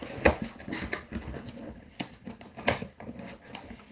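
Handling noise: scattered clicks and light knocks as a diamond painting kit box and its packaging are moved about on a table.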